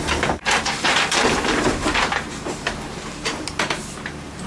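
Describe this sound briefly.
Scattered rustling and light knocks of things being handled in a small room.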